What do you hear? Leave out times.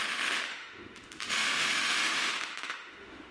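Aerial firework shells bursting in a rapid series of bangs.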